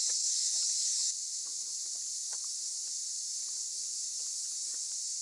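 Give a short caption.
Summer insects buzzing steadily in a high, shrill band, with a few light clinks of forks on plates.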